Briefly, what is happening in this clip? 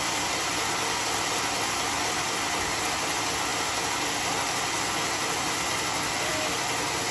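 Homemade band sawmill running, its blade cutting lengthwise through a large teak log with a steady rasping whine.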